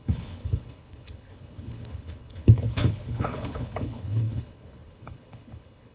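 Small plastic clicks and light knocks as a 1S LiPo whoop battery is handled and fitted at its charger. It is an irregular run of taps lasting a few seconds, loudest about two and a half seconds in, and it dies away near the end.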